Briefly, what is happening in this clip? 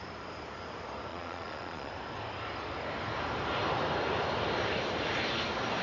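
Boeing 737-700's CFM56-7B turbofan engines on landing approach: a steady jet rumble with a high fan whine.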